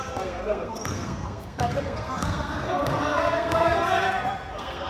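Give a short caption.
A basketball bouncing and being dribbled on the court floor, with players' shouts echoing in a large sports hall.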